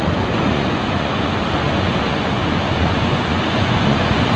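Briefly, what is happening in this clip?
Large ocean waves breaking and washing over a rocky shore.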